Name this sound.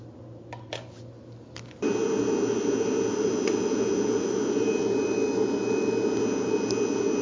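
coffee roaster blower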